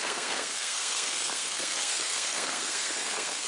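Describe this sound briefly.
Low steady hum.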